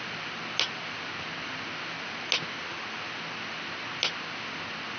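Three sharp single clicks of a computer's pointing-device button, evenly spaced about a second and a half apart, over faint room hiss.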